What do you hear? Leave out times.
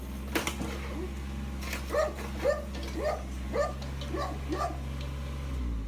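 Kubota KH-014 mini excavator's diesel engine running steadily.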